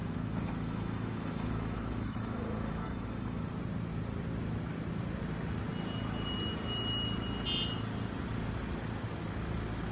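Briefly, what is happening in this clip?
City street traffic: a steady low rumble of vehicle engines running and passing.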